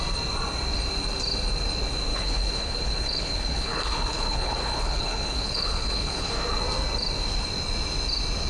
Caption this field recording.
20:19 Film and Television Institute, Pune, India - back garden ambience, operating artist: Sukanta Majumdar